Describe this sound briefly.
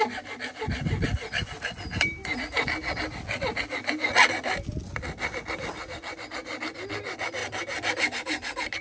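Wood being scraped or rasped by hand in quick repeated strokes, with a few heavier knocks.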